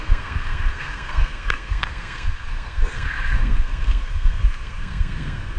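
Water sloshing and lapping as a person wades through a canyon pool, with a rumble of water moving against the body and camera, a few sharp clicks about two seconds in, and a steady rush of water behind.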